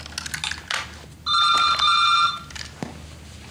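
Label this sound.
telephone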